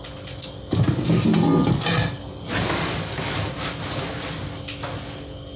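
Metal tongs and a paper-lined stainless steel bowl clattering as they are handled and taken off a wooden table: about a second and a half of clatter ending in a sharp clink. A softer rubbing follows as a cloth wipes the table.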